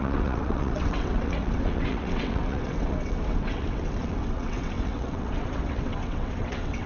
Berlin: Vermessungspunkt Maybachufer / Bürknerstraße - Klangvermessung Kreuzkölln ::: 29.06.2012 ::: 02:12